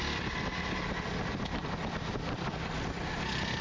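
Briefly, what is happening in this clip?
Rental go-kart's small petrol engine running at speed, its note climbing as the kart accelerates down the straights and dropping back into the corners, several times over. Underneath runs a steady low rumble.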